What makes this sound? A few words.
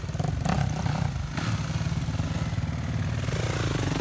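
dirt bike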